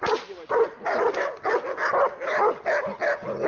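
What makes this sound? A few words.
dog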